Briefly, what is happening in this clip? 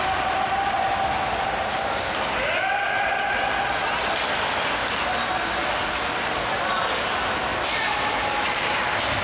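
Ice hockey play echoing through an arena: sticks striking the puck and the puck banging against the boards in scattered sharp knocks, over a steady scrape of skates on the ice.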